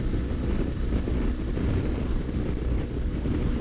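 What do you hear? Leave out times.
BMW R1250 GS boxer-twin engine running under way, heard from the rider's seat over a steady rush of wind and road.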